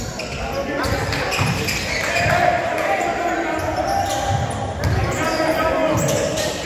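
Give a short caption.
A basketball bouncing on the court amid players' and spectators' voices calling out, all echoing in a large sports hall.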